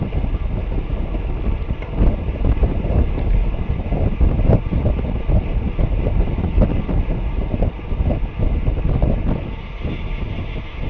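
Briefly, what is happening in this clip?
Loud, gusty wind noise on the microphone of a bike-mounted camera travelling at about 26 mph, with road and tyre rumble underneath.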